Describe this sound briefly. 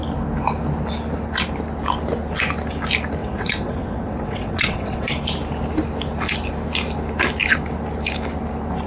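A person chewing mouthfuls of rice and vegetable curry eaten by hand.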